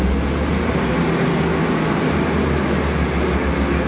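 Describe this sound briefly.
Diesel railcar train pulling out of the station, its underfloor engines running hard and the wheels rolling on the rails.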